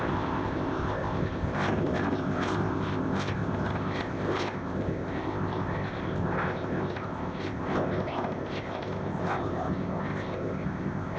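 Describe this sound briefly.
Blue Angels F/A-18 Hornet jets flying overhead, loud continuous jet engine noise.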